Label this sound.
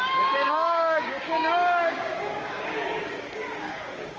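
crowd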